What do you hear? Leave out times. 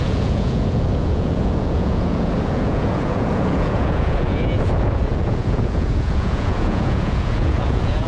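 Shallow surf washing up and over the sand, rising and falling as each wave comes in, with wind buffeting the microphone in a steady low rumble.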